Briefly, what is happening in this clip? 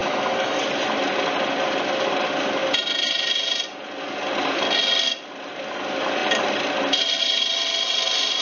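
King Canada wood lathe spinning a laminated Western red cedar paddle shaft while a hand-held turning chisel cuts into the wood with a steady rasping scrape over the lathe's hum.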